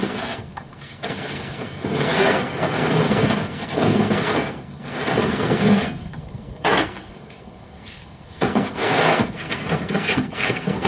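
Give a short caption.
A tool repeatedly scraping across the wooden floor of a chicken coop as it is scraped clean, in irregular strokes.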